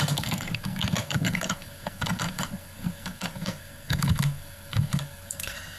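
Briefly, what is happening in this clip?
Typing on a computer keyboard.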